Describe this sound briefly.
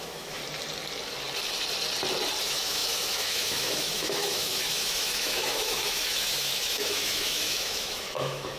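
Chopped onions and ginger-garlic paste sizzling in oil in a nonstick pot while a spatula stirs, with a few sharp knocks of the spatula against the pan.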